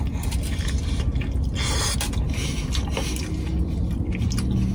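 A man biting into a burrito and chewing it, over a steady low rumble.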